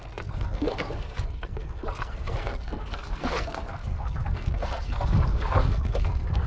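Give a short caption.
Kayak being paddled on open water: paddle strokes splashing and water sloshing along the hull, over a steady low rumble.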